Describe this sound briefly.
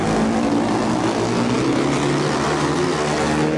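Racing motorcycles passing at speed, several engines running hard together, their notes rising and falling again and again as the bikes accelerate, shift and go by. The sound is loud and unbroken.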